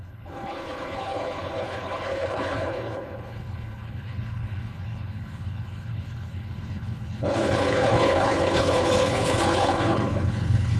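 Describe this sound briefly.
Canadian National freight train's diesel locomotives approaching with rising engine rumble, the lead unit sounding its multi-note air horn in the grade-crossing pattern: long, long, short, long. After the last blast the cars roll past with wheels clacking on the rails.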